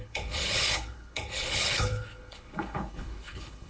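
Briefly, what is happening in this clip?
Hand file drawn across the steel edge of a lawnmower blade held in a vise.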